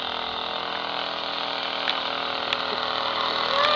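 Small moped engine running steadily as it is ridden along, growing louder as it comes closer.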